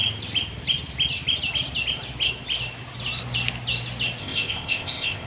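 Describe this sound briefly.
Yellow-vented bulbul nestlings begging while a parent feeds them at the nest.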